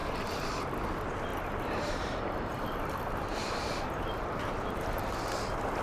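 Steady rush of flowing river water, with a few brief, higher splashy hisses over it.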